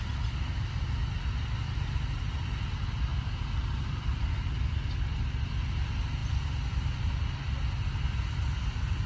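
Steady, unsteady-edged low rumble with a faint even hiss above it: outdoor background noise with no distinct events.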